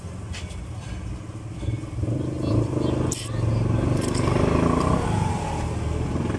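A motor vehicle engine running nearby, swelling from about one and a half seconds in and easing off near the end, over a steady low rumble, with a few light clicks in the middle.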